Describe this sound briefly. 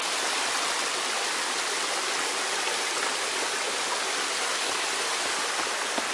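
A mountain stream rushing over rocks in small cascades.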